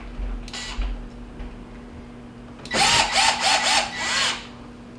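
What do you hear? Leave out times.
Cordless drill-driver driving a screw into a refrigerator's plastic drain trap fitting in several short pulses, its motor whining up in pitch each time. A few knocks from handling the fitting come before it.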